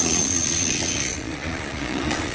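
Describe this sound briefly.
Container freight train passing close by: a steady rumble of wheels on rail with repeated clacks from the wheels. Thin, high wheel squeals sound now and then as it takes the curve.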